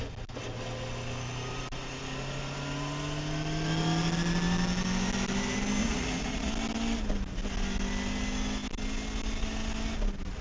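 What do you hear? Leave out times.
Caterham R500's Ford Duratec four-cylinder engine heard from the open cockpit, running steadily at a cruise with wind rushing past.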